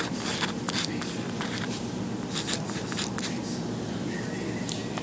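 Writing on paper: a run of short, scratchy strokes in bunches with brief pauses, over a steady low room hum.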